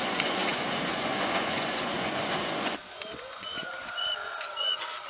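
Passenger train carriages running over a steel truss bridge, a dense steady rolling noise that cuts off abruptly about three seconds in. After it, a quieter stretch with a few short, rising bird chirps.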